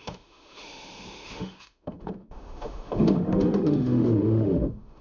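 A cordless drill-driver whirring for about a second as it backs out screws. Then come a few clicks and knocks, and a loud rough scraping from a panel being worked loose.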